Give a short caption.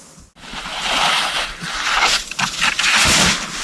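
Crunching and scraping of packed snow in irregular bursts as a snow shovel digs.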